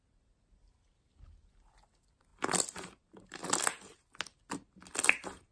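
A large red fluffy slime made with shaving foam being squeezed and kneaded by hand, squishing in several short, irregular bursts that begin about two and a half seconds in after a near-quiet start.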